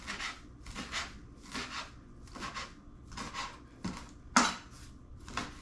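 Kitchen knife chopping fresh cilantro on a cutting board: a steady run of short knife strokes, roughly two a second, with one harder chop about two-thirds of the way through.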